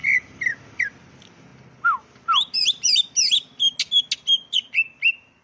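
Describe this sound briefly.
Male cucak ijo (greater green leafbird) singing hard: a string of varied phrases made of fast rattling trills, chattering runs and short whistles that slide down in pitch, with brief pauses between phrases.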